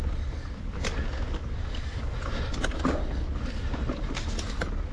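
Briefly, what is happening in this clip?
Wind buffeting the microphone with a steady low rumble, over the frequent rattles and knocks of a mountain bike riding over rough trail.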